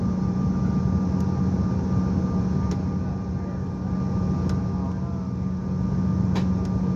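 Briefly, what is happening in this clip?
Cabin noise inside a CRJ-700 rolling out on the runway after landing: a steady hum from its rear-mounted GE CF34 turbofans over the rumble of the wheels. A few brief clicks are heard along the way.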